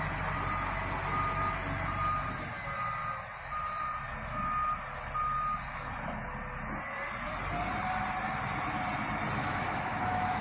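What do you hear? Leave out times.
Lonking ZL50C wheel loader manoeuvring.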